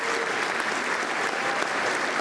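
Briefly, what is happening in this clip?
Large audience applauding, steady clapping that holds at one level throughout.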